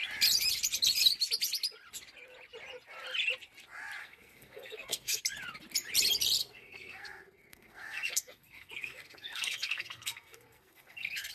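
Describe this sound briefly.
A flock of budgerigars chattering: a continuous run of quick chirps, warbles and squawks, with louder spells.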